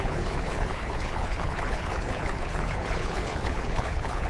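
Studio audience applauding: many hands clapping at once, steady and loud.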